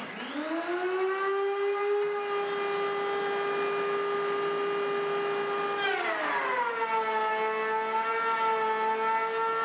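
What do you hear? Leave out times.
A self-feeding router table's four 2-1/4 hp routers and dust vacuum switch on and spin up to a high steady whine.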